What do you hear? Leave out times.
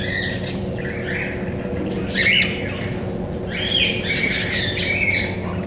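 Cockatiels calling in several short bouts of harsh squawks and chirps.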